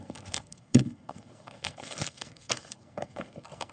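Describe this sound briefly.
Groceries being unpacked by hand from a fabric backpack: packaging rustling and crinkling, with irregular knocks as boxes, cans and plastic tubs are set down on a table.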